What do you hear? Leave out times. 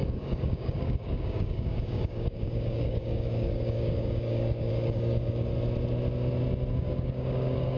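Yamaha R6's inline-four engine running under way, heard from on the bike with a steady rush of wind noise.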